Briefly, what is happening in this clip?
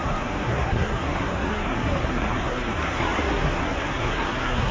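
Ocean waves breaking on the shore, a steady rush of surf with no distinct single impacts.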